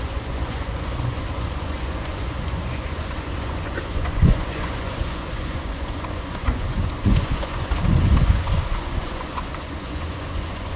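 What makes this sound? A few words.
storm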